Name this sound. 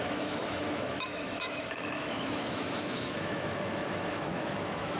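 factory machinery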